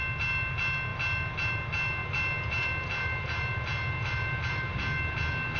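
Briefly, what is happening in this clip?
Level-crossing warning bells ringing in a fast, steady repeat as the crossing signals flash and the gates lower, warning of an approaching train. A continuous low rumble runs underneath.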